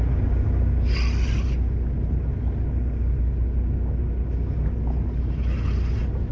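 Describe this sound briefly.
Boat engine running as a steady low rumble.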